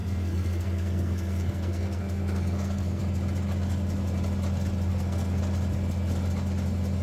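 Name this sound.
tractor engine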